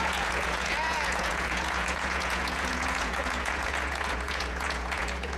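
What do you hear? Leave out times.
Theatre audience applauding.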